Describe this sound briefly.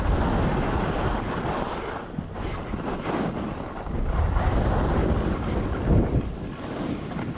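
Wind rushing over the microphone and skis hissing over snow during a downhill run.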